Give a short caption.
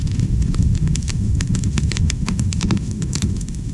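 Campfire crackling in a stone fire ring.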